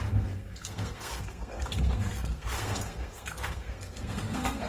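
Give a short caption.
Landrace-mix pig eating potato chips from a metal pan: irregular crisp crunching and chewing, with its snout nosing against the pan.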